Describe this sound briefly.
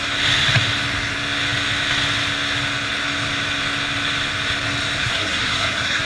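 Quad bike (ATV) engine running at a steady pitch while it is ridden along a gravel track, with tyre and rattle noise heard from an onboard camera.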